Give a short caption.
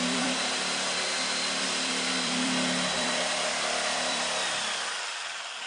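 Corded reciprocating saw cutting through drywall. It runs steadily in four long stretches with short pauses between them.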